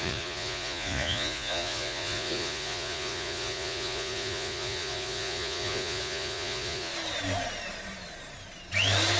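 Electric motor and crank drive of an opened-up 0810-type 5 kg demolition breaker, run on the bench with its cylinder bare: a steady motor whine that dips briefly about a second in, runs down and stops near eight seconds, then starts again, louder, near nine seconds. The drive is running fine with no trouble, the hammering fault lying in the worn striker O-ring.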